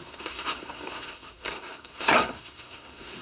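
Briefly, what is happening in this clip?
Ribbon and card being handled: soft rustling and light ticks as mini ruffled ribbon is drawn and wrapped around a folded paper gift bag.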